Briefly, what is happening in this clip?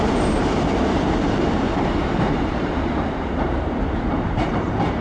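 Two coupled Class 156 Super Sprinter diesel multiple units pulling away under power, underfloor diesel engines running with a thin high whine over them.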